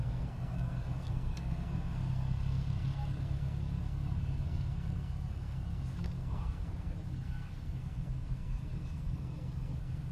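Boat motor running steadily: a low, even hum.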